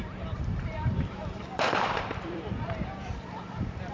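A single starter's pistol shot about two seconds in, the signal that starts a 300 m hurdles heat. Voices and crowd chatter run around it.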